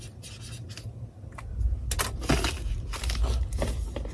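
Rustling, scratching and scraping as things are handled, in scattered short strokes, with a low rumble coming in about two seconds in.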